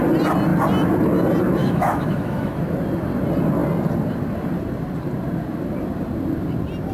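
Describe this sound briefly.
Four-engine Boeing 747 Shuttle Carrier Aircraft, carrying Space Shuttle Endeavour, flying low overhead.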